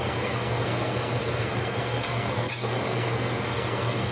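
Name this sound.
kitchenware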